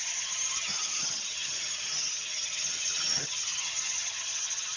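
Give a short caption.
Corded handheld grinder running against brick: a steady motor hum under a gritty, high-pitched grinding hiss that dips briefly a few times as the tool is worked along the surface.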